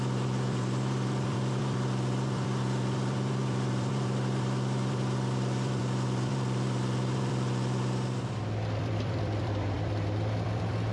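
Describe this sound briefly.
Cockshutt 1955 tractor engine running steadily under load, pulling a New Holland discbine mower.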